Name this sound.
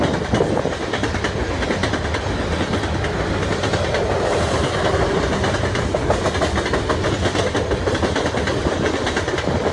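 freight train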